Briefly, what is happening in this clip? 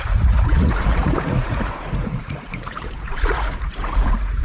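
Wind rumbling on the microphone, with waves washing on the shore.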